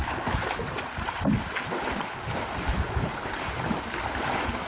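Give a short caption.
Muddy river water sloshing and splashing as a man wades waist-deep, pushing a hand-held seine net along mangrove roots, with wind buffeting the microphone.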